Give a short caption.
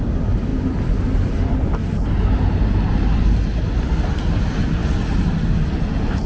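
Steady city traffic noise from cars on wet downtown streets, an even rush with no single vehicle standing out.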